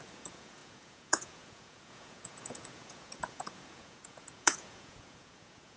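Computer keyboard keystrokes clicking: a few taps, a louder single keystroke about one and a half seconds in, a quick run of keys around three seconds in, and a second louder keystroke near five seconds.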